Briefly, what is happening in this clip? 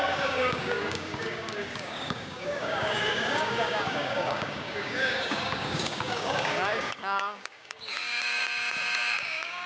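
Basketball gym during a game: a ball bouncing on the hardwood among overlapping voices of players and spectators echoing in the hall.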